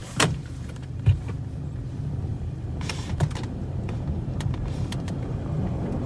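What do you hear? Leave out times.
Car engine idling with a steady low hum.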